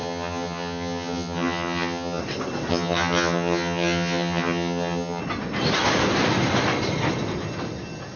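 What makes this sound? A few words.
freight train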